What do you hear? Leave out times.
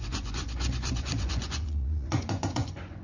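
A whole nutmeg being grated on a flat metal hand grater.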